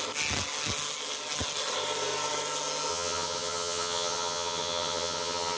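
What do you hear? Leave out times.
Homemade corn-stalk shredder running: an electric motor spins a scythe-blade cutter inside a sheet-steel housing with a steady hum.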